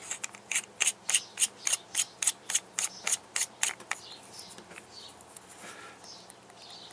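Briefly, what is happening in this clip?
Threaded metal tube of an 18650 DNA30 tube mod being screwed together by hand.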